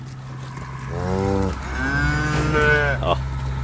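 Beef cow mooing twice to call her newborn calf, a short moo and then a longer one. It is the anxious calling of a nervous mother who senses her calf is threatened.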